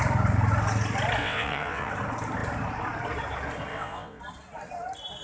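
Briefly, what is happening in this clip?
Outdoor street ambience: indistinct voices of people talking, mixed with road traffic.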